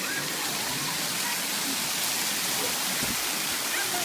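Steady rush of running water at a swimming pool, with faint voices in the background.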